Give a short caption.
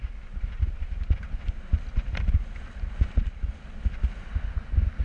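Mountain bike ridden over a rough dirt trail: wind rumbling on the mount-camera's microphone, with irregular knocks and rattles as the bike and tyres jolt over rocks and gravel.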